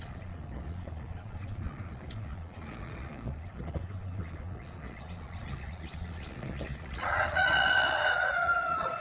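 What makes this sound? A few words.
rooster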